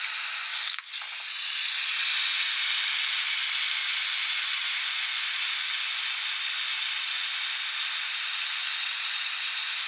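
Gas torch flame hissing steadily. About half a second in, a single sharp, loud pop as the molten gold in the crucible blows out, which the owner puts down to a badly adjusted torch mixture and the tip held too close to the gold. After the pop the freely burning torch hisses a little louder.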